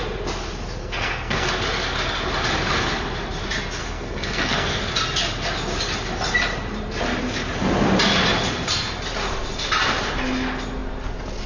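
Steel pipe gates and pen panels clanking and rattling as bison are moved through a sale-barn alley, an irregular run of metallic knocks and clatter.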